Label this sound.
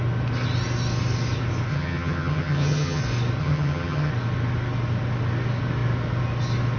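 soldering iron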